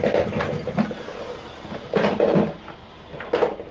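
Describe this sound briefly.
Hyla water-filter vacuum cleaner running with a steady whine and suction noise as its nozzle works over the keys.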